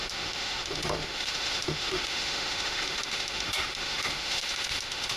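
A stuffed pizza dough frying in hot oil in a pan, sizzling and crackling steadily, with occasional taps of metal spoons turning it in the oil.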